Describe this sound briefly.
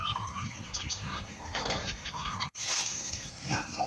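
Small birds chirping now and then over faint outdoor background noise.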